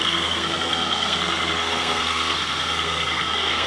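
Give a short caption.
A steady engine-like idling hum with a constant low drone, under a continuous hiss of background noise.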